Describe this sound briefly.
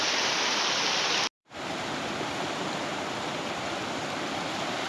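Fast mountain river rushing over rocks: a steady, loud water noise.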